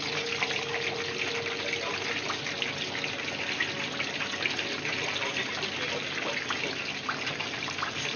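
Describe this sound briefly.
Whole giant gourami deep-frying in a large aluminium wok of hot oil: a steady sizzle full of small pops and crackles as the oil bubbles around the fish.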